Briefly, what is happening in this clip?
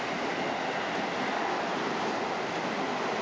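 Seibu 20000 series ten-car electric express train passing through a station at speed, with wheels clattering on the rails.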